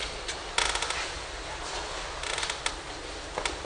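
A creak made of rapid close-set clicks about half a second in, a shorter creak a little later, and a few single sharp clicks near the end, over a low steady hum.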